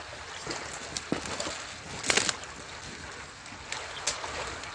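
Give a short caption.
Stream water trickling through a beaver dam as it is raked apart, with scattered small splashes and knocks of the rake in the sticks and mud.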